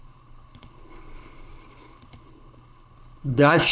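A few faint clicks, typical of a computer mouse, over a faint steady hum, then a man's voice starts speaking loudly near the end.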